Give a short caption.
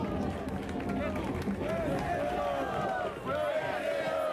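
Large crowd cheering, shouting and laughing together in reaction to a freestyle rap punchline, many voices overlapping with rising shouts throughout.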